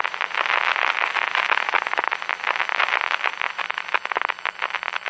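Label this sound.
clicks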